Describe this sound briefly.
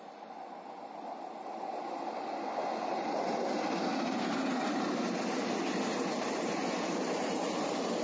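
Indian Railways WAP-4 electric locomotive hauling a passenger express.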